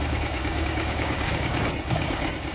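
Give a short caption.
Vintage Ruston Bucyrus 19-RB cable-operated excavator at work: its engine runs with a steady low hum, broken by occasional clanks and knocks from the machinery and bucket.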